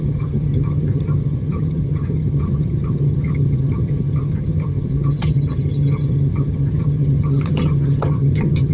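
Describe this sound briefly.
Small clicks and taps from handling fly-tying tools, a half hitch tool and bobbin, while the thread is tied off on a fly. They come over a steady low hum and a faint, even ticking.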